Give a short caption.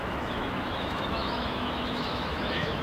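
Steady outdoor background noise with faint, indistinct voices mixed in.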